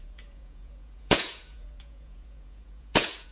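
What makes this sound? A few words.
airsoft pistol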